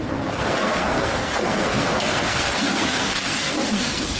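Pool water splashing and sloshing as a polar bear wades to the steps and climbs out of the water, getting a little louder under two seconds in.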